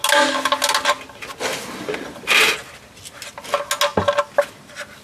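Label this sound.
torque wrench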